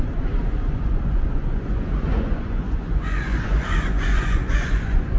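A crow cawing, a quick series of about five or six harsh caws starting about three seconds in, over a steady low background rumble.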